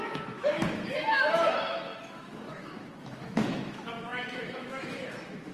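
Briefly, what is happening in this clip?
A basketball bouncing on a hardwood gym floor.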